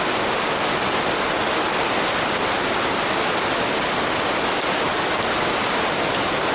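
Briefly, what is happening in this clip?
Steady rain falling, an even hiss of many drops, with the odd louder drop standing out now and then.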